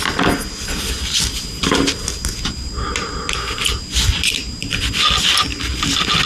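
Hand work on a small nitro engine's clutch resting on a paper shop towel: irregular light clicks and scrapes of small metal parts, with crinkling of the towel as the engine is shifted and turned.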